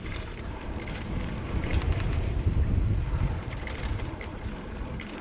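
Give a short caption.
Wind buffeting the microphone while a mountain bike rattles over a rough dirt trail.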